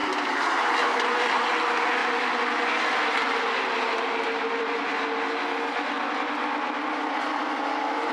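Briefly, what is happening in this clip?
Engines of several Legends race cars running together, their Yamaha motorcycle engines rising and falling in pitch as they circle the track.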